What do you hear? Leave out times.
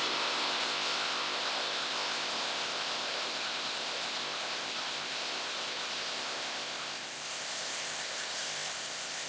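Iguazu Falls, a very large waterfall, with a steady, dense rush of falling water.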